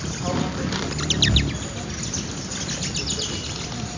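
Hummingbirds chirping: quick runs of high, thin chips, the busiest from about a second in to past halfway, with a soft low thump about one and a half seconds in.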